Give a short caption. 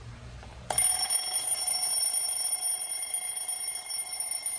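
IKEA DEKAD twin-bell alarm clock ringing: its hammer rattles continuously against the two metal bells in a loud, steady, high ring.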